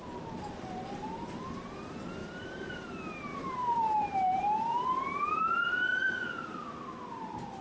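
An emergency vehicle's siren wailing, rising and falling slowly about every three and a half seconds and loudest in the middle, heard from inside a moving bus over its low running rumble.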